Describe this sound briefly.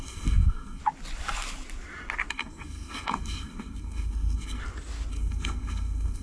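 Rustling and handling noise of a hunter shifting and gripping a scoped rifle.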